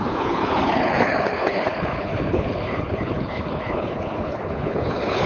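Outdoor wind noise on the microphone mixed with road traffic: a steady rumbling hiss that grows louder near the end.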